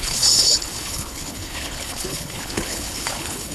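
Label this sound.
water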